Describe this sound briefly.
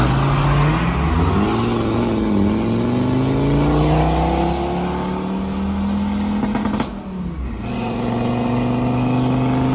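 An off-road vehicle's engine pulling through the gears, its pitch climbing steadily and dropping back at each shift. After a cut, loud rough driving noise with many small knocks and rattles from a rutted dirt track.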